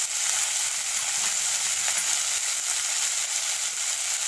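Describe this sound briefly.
Rohu fish pieces frying with sliced onion and ginger in oil in a wok, sizzling steadily. A metal spatula and spoon stir and scrape through it.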